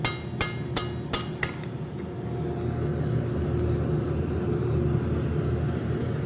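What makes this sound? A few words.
hammer and anvil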